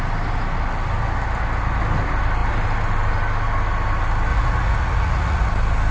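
Low, steady engine drone under outdoor background noise, growing slowly louder.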